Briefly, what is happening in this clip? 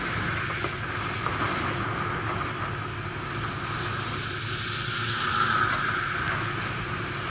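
Steady wind rushing over the microphone, rising and falling in gusts.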